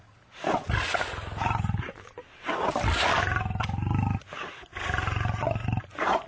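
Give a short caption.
Lion roaring.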